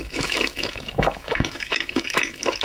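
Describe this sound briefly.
Close-miked eating sounds.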